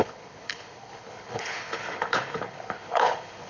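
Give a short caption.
Small metal crimp pins and plastic connector housings being handled in a plastic compartment organizer box.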